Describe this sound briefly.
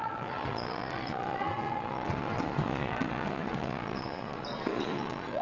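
Basketball game in an echoing gymnasium: the ball bounces on the hardwood floor, sneakers give short squeaks, and the crowd in the stands keeps up a steady chatter.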